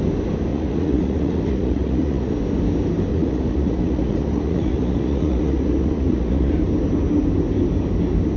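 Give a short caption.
R46 subway car running at speed, heard from inside the car: a steady low rumble of steel wheels on rail and running gear.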